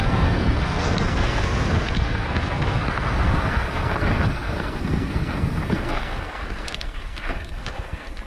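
Wind buffeting the microphone and tyres rumbling over a dirt trail as a mountain bike rides downhill, with scattered clicks and rattles from the bike. The rush quietens about six and a half seconds in.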